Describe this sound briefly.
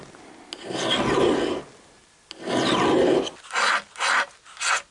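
Knife blade scraping along a grooved steel honing rod in heavy-pressure edge-trailing strokes.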